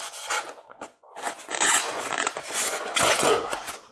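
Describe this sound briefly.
Styrofoam packing rubbing and scraping as a model train car is worked out of its tight-fitting insert.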